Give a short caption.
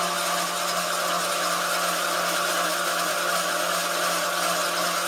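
Scattered light metallic clinks and taps as steel pieces and a steel square are handled on a metal bench.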